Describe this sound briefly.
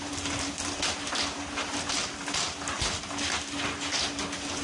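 Skipjack tuna being jerked aboard on poles and slapping onto the deck of a pole-and-line fishing boat: many irregular sharp smacks and flapping. Under them runs a steady hiss of water spray along the hull and a constant hum from the boat's engine.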